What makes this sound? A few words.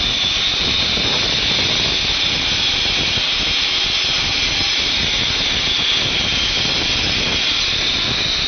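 cutting machine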